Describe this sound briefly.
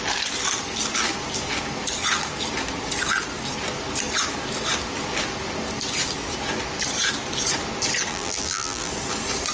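Hard clear ice cubes being bitten and chewed.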